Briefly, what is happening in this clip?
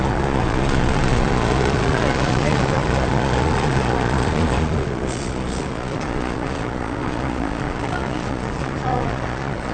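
Inside a vintage LAZ 695T on the move: the running and rattling of the vehicle's cabin.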